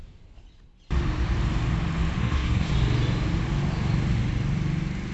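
Steady outdoor rumble with a hiss over it, coming in abruptly a little under a second in.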